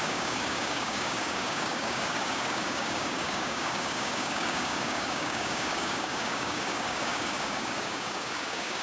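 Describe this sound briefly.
Forest mountain creek rushing and splashing over small rocky cascades, a steady rush of water.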